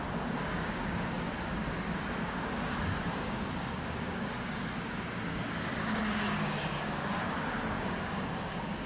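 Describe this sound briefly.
Steady road traffic noise from cars passing on a multi-lane road.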